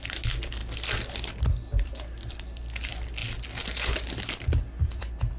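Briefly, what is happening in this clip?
Baseball trading cards being flipped and shuffled by hand, with crinkling from the opened foil pack wrappers: irregular crackles and clicks.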